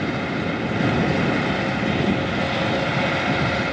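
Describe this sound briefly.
John Deere 8R 410 tractor engine running under load while pulling a 60-foot DB60 planter, with steady whining tones over the engine noise. It grows steadily louder as the tractor approaches.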